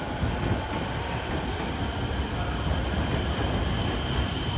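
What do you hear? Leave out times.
Hokuriku Shinkansen E7/W7-series bullet train pulling slowly into a platform to stop.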